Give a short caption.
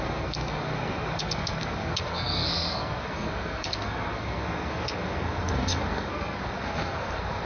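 Eurasian nuthatch pecking at seeds in a small glass jar held in a gloved hand: a dozen or so sharp, irregular clicks of bill on seed and glass, with a couple of faint high chirps, over steady low background noise.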